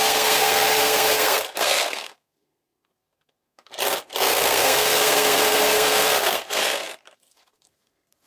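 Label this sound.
hammer drill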